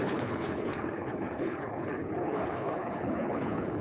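Jet noise from USAF Thunderbirds F-16 fighter jets in flight: a loud crackling hiss that fades about a second in, leaving a steady rumble.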